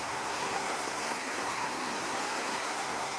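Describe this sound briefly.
Swollen, fast-flowing river in flood rushing and swirling past a moored ferry pontoon and over its landing, a steady rushing of water with a few brief clicks.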